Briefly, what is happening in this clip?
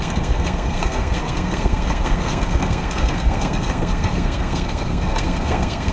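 Belarus MTZ tractor's diesel engine running steadily under load as it pulls a round baler picking up hay. A steady low rumble with no break.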